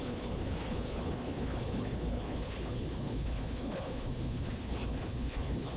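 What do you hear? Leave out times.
Aerosol spray can hissing as a hydraulic pump part is sprayed.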